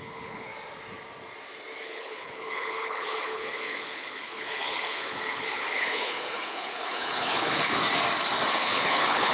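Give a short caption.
Sukhoi Su-30MK2V fighter's twin AL-31F turbofan engines on landing approach, growing steadily louder as the jet comes in low.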